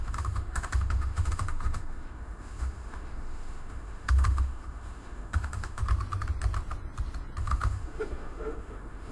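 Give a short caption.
Typing on a computer keyboard in several short bursts of key clicks, with pauses between.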